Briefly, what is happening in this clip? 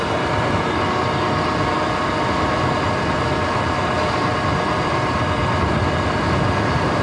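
Sur-Ron X electric dirt bike riding along a road.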